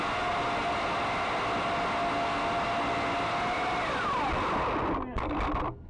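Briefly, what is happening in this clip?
Small drone's electric motors and propellers running loud and steady with a whine and hiss.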